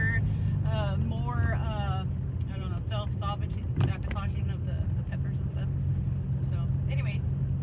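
Steady low hum of engine and road noise inside a moving car's cabin, with a woman's voice over it and one sharp knock about three and a half seconds in.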